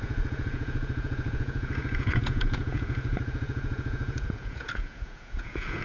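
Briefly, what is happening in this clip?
ATV (quad) engine running as the quad is ridden, a steady low, rapid pulse, with a few sharp knocks and clatters along the way.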